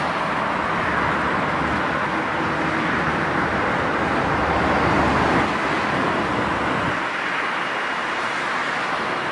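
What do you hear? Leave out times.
Steady rushing noise of the Shanghai Transrapid maglev at speed, heard inside the cabin.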